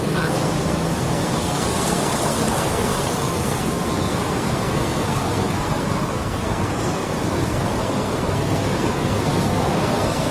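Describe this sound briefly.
Steady outdoor roar of road traffic, an even noise that stays at one level without breaks.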